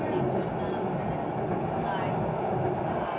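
Steady running noise inside a moving tram, with passengers' voices over it.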